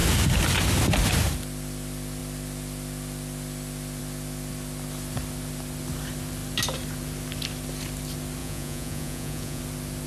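Audience applauding, cut off abruptly about a second in. Then a steady low electrical hum from the hall's sound system, with a few faint clicks.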